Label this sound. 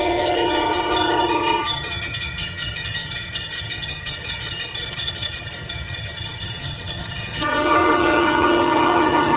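crossing bell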